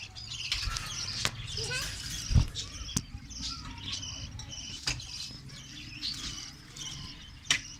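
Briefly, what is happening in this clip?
Budgerigars chirping and chattering in short high calls.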